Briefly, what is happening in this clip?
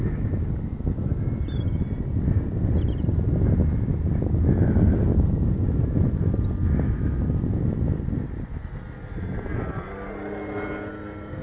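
Radio-controlled model plane flying overhead, its motor and propeller droning.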